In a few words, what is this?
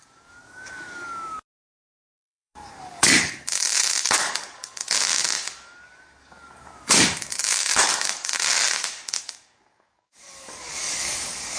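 fireworks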